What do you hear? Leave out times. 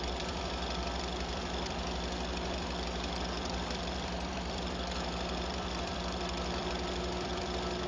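A small machine running steadily, a constant mechanical hum with a fast, even knocking rattle and several fixed tones that never change.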